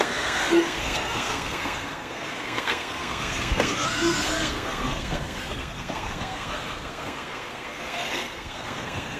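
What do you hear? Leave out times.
Electric RC truggies racing on a dirt off-road track: the high motor whine rises and falls as the cars accelerate and brake, over a steady hiss of tyre and track noise.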